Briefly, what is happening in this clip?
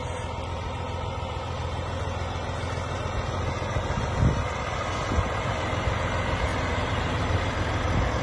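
Diesel engine of a cab-over road-train prime mover pulling away and passing close by, growing steadily louder.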